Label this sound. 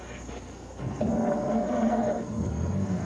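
horse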